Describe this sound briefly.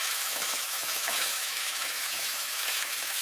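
Minced beef, sweetcorn, kidney beans and diced tomato sizzling steadily in a frying pan while a spoon stirs them, with faint scrapes of the spoon against the pan.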